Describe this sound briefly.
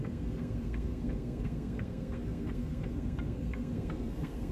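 Steady low rumble inside a semi-truck cab: a Freightliner Cascadia's diesel engine running as the truck creeps along slowly, with a faint regular ticking.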